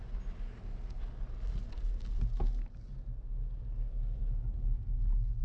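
Wind buffeting the microphone of an action camera riding on a moving bicycle: a steady low rumble, with a brief rise of higher hiss about two seconds in.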